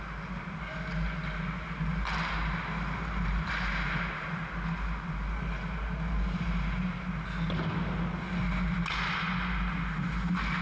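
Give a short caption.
Ice hockey play in a rink: skates scraping the ice and scattered sharp clacks of sticks and puck, over a steady low hum.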